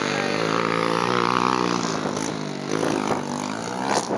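Junior motocross bikes' engines running as riders come round the dirt track, the engine note dipping and then climbing again. A few sharp crackles near the end.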